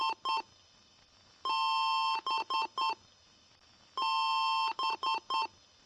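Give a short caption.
Computer BIOS beeps in a PC-speaker style.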